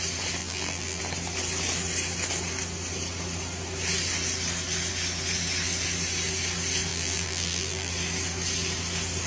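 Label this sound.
water jet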